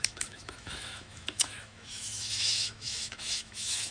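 A few small clicks, then three breathy blowing bursts with no whistle tone, made by a person blowing hard into his hands: an attempt to sound something that isn't working.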